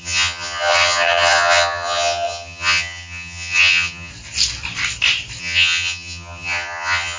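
A rooster crowing once, starting about half a second in. Scattered light scuffs and clicks follow, with one sharp click about three and a half seconds in.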